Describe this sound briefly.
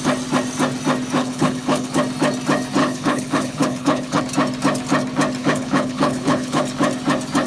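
Automatic screw threading machine running.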